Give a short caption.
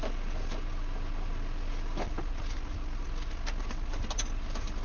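Newspaper and packing tape crinkling and tearing as a wrapped parcel is cut open, a few scattered sharp crackles over a steady low hum.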